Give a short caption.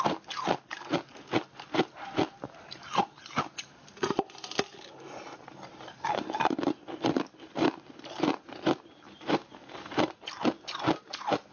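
Close-up eating of a translucent blue fish-shaped sweet.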